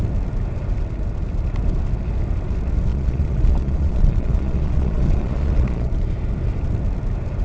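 Marum volcano's lava lake churning, a steady low rumble with no distinct bursts.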